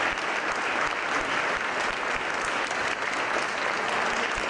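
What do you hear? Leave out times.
Audience applauding steadily, a dense, even clapping that does not let up.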